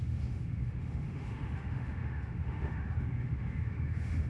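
Intercity train running at speed, heard from inside the passenger carriage: a steady, even low rumble of wheels and running gear.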